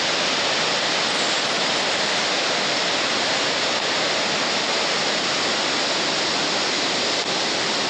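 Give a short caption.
Rushing water, a waterfall or fast mountain stream, making a loud, steady roar.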